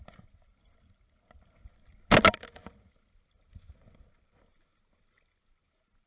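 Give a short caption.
Irregular rumbling of wind and handling against a body-worn camera's microphone.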